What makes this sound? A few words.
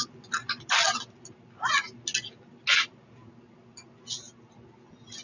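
jewelry handling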